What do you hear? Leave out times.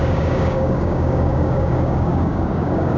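Airport apron bus running, heard from inside the cabin: a steady low engine drone with road rumble.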